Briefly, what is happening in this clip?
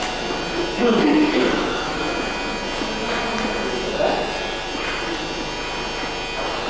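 Steady electrical buzz and hiss from the sound system.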